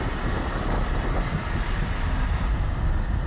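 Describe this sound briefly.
Road and wind noise from a moving car, a loud, steady rumble heavy in the low end, heard from a camera riding in the vehicle.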